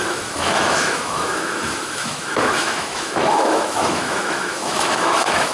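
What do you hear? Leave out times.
Soft breaths and sniffs close to a handheld camcorder's microphone in a quiet small room.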